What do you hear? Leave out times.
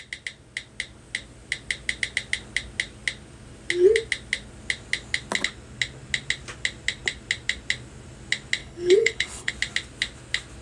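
Rapid runs of touchscreen keyboard clicks from a phone as a text message is typed.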